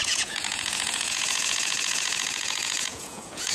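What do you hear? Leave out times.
Airsoft electric guns firing on full auto: two short bursts.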